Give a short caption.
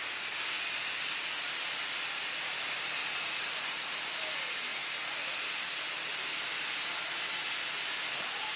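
Steam locomotive standing at rest and venting steam: a loud, steady hiss that does not let up.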